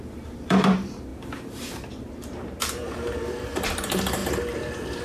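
A sharp knock about a second in. Then an electric hand mixer clicks on near the middle and runs at low speed, its beaters rattling steadily in the bowl as the buffalo sauce is worked into the cream cheese.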